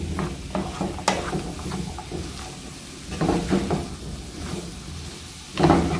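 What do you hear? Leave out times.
Diced zucchini, onion and pancetta sautéing in oil in a frying pan with a steady sizzle, while a wooden spoon stirs and scrapes through them, giving scattered clicks and a few louder scrapes against the pan.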